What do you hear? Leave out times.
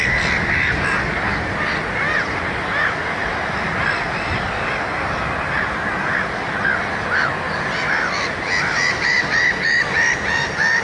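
Wetland birds calling, with runs of short repeated calls in three bouts.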